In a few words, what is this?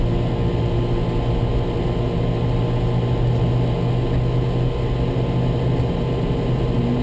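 car engine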